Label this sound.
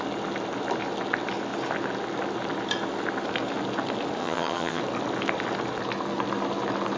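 boiling water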